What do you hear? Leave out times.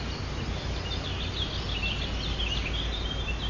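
Small birds chirping and trilling in short bursts, in two spells, over a steady low hum.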